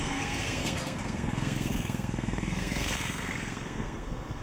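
A motor vehicle passes close by on the highway: its engine swells to a peak about two seconds in, then fades.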